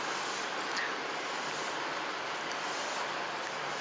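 A steady, even hiss-like noise with no strokes or rhythm in it.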